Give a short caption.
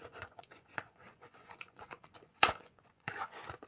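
Toy packaging being taken apart by hand: a cardboard backing card rustling and scraping, with many sharp clicks and snips as scissors cut the threads that tie the doll clothes and accessories to the card.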